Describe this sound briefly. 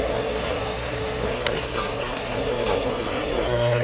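Aquarium pump humming steadily, with faint scattered ticks.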